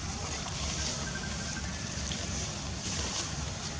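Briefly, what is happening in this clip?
Wind buffeting the microphone: a steady low rumble under a hiss, with a few faint ticks.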